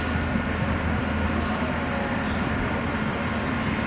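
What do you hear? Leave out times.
Heavy diesel plant engine running steadily under load.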